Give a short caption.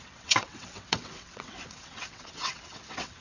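Scraping and prying of hand tools working dried coconut meat (copra) out of smoked coconut shell halves, with scattered sharp clacks of tool on shell.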